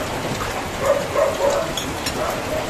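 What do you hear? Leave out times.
Steady hiss of rain falling on a corrugated metal roof, with a few faint short murmurs in the background.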